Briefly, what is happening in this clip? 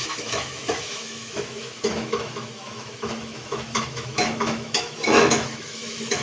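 Onion paste sizzling in hot mustard oil in an aluminium pressure cooker.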